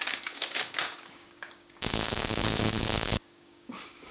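Plastic snack wrapper crinkling and rustling as it is handled, in scattered crackles. About two seconds in, a loud burst of hissing noise lasts about a second and a half and cuts off suddenly.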